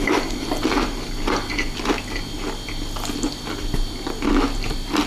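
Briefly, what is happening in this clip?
A person chewing a mouthful of crispy fried chicken thigh, the breaded crust crunching in irregular bites.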